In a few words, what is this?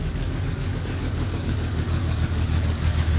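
car engine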